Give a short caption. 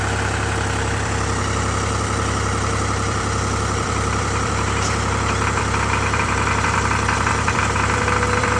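Heavy diesel engine running steadily.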